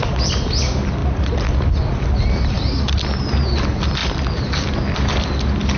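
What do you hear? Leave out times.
Footsteps on a paved park path.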